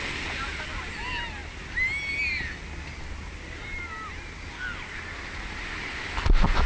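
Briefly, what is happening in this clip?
Busy ocean beach ambience: waves breaking in a steady wash, with distant shouts and voices of bathers, broken by several loud, low rumbling bursts.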